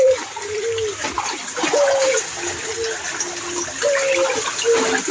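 Splashing and trickling of muddy pond water as hands grope for catfish, under a bird's low calls, each a short held note followed by a lower one, repeating about every two seconds.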